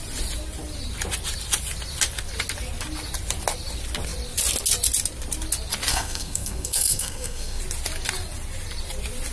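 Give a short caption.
Paperboard pencil box being cut open with a utility knife and its flaps pried apart.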